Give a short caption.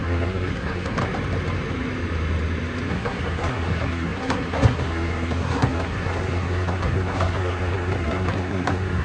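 Heavy diesel earthmoving machine running, a steady low engine drone with scattered metal clanks and knocks.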